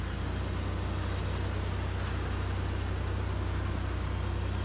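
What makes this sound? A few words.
SUV engine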